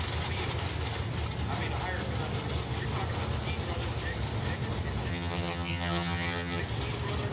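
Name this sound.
car engine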